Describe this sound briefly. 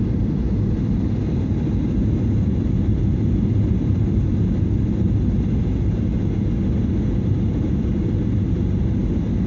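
Steady low rumble of engine and airflow noise inside a jet airliner's cabin during the descent on approach to landing.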